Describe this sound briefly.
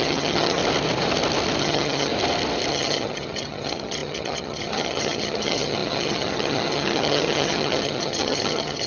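Roller coaster train running along its track.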